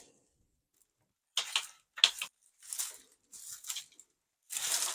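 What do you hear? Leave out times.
Dry, thin cane sunshade matting rustling and crackling in a string of irregular bursts as it is pulled down by hand from a pergola.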